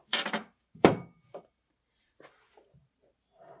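Handling noise from the parts of a laser rotary attachment: a brief scrape, then a sharp clunk about a second in, followed by a few faint knocks as the small roller support piece is picked up and moved.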